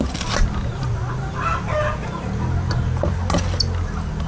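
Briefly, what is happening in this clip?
Chickens clucking faintly in short calls, with a few sharp clicks and taps in between.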